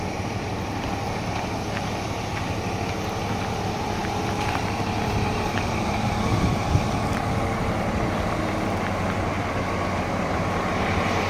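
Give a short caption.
Scania P 420 truck's diesel engine running steadily at idle, a low even hum.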